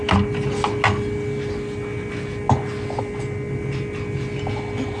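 Light clicks and taps from eggs being handled in an egg incubator, four in all, the sharpest just under two and a half seconds in, over a steady faint hum.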